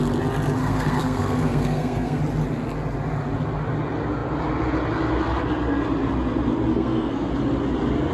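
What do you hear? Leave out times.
A pack of asphalt Modified race cars with V8 engines running at racing speed around a short oval.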